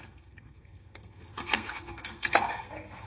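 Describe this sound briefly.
Metal ladle stirring thick vegetable kurma in a pressure cooker pot, scraping and knocking against the pot in three short bouts.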